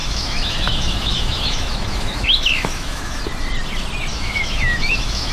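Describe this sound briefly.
Several songbirds singing short chirping phrases over and over.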